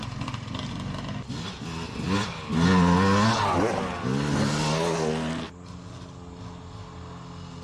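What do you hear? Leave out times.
Enduro dirt bike engines on a wooded trail, revving up and down with the throttle, loudest as a bike passes close.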